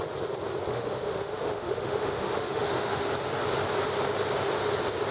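Engine and caged air propeller of a small hovercraft running steadily while under way, heard from on board: an even drone with a rushing hiss over it.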